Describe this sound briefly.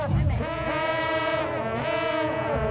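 Suona (Chinese shawm) playing long, held notes that glide from one pitch to the next, several notes sounding together, over a low rumble.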